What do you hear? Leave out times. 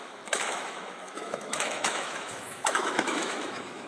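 Badminton rackets striking a shuttlecock in a practice rally.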